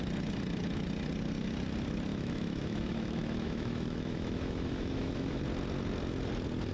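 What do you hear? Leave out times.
Racing kart engine running at speed, heard from on board the kart, its pitch rising and falling as the throttle is worked.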